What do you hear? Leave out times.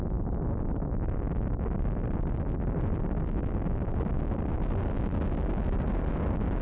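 Loud, steady rumbling noise with no pitch or rhythm, heaviest in the low end.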